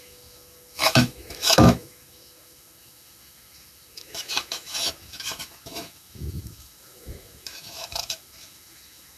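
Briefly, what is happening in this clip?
A painted board being handled and rubbed.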